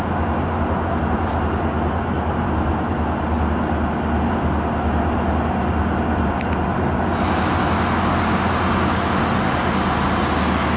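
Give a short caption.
Steady low rumble of a train approaching slowly through the rail yard, gradually growing louder.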